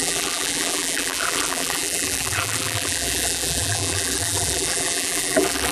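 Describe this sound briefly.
Chopped tomatoes, nuts and spices sizzling in a frying pan while a wooden spoon stirs them, with occasional knocks of the spoon against the pan.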